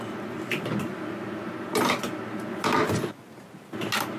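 A few light clicks and taps from a Singer Heavy Duty sewing machine being handled as it is threaded. There are about four short sounds, spaced roughly a second apart, with the loudest near the middle.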